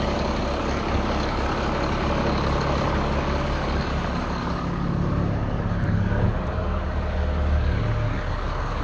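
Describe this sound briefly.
Caterpillar C7 inline-six diesel in a Freightliner M2 truck idling steadily.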